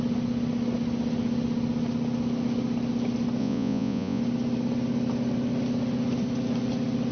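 A fishing boat's engine running steadily: a constant, even drone with a strong low hum.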